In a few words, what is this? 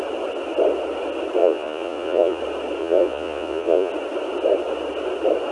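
fetal doppler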